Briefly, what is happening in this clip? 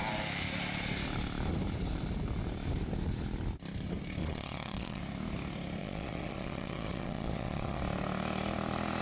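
Briggs & Stratton Animal single-cylinder four-stroke go-kart engine running hard, its revs rising and falling again and again. There are a few sudden, very brief breaks in the sound.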